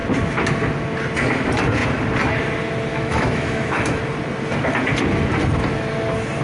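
Okuma MC-5VA vertical machining centre running under test: a steady hum with two held tones, broken by a string of sharp metallic clacks and knocks at irregular intervals, loudest around one and a half seconds in and again around four.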